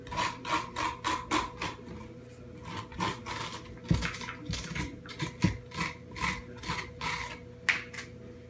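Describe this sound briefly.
A spoon scraping the seeds and stringy pulp out of a halved spaghetti squash, in runs of quick strokes with pauses between them, over a steady faint hum.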